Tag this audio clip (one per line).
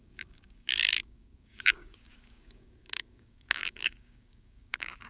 squeaky
chewing-pacifier
squeaks
squeeze
squeeking
pacifier
squeaking
adult-chewing